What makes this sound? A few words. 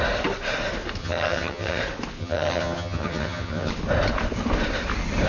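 breathing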